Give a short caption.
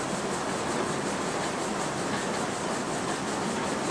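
Perkins diesel engine of a Versatile 276 tractor running steadily after a cold start, with a constant mechanical clatter.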